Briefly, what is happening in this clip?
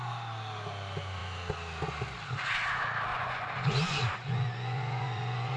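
Yamaha Tracer sport-touring motorcycle ridden hard past the roadside, its engine revving up and down as the throttle is opened on a sandy corner to make the rear tyre lose traction. It starts after a moment of silence.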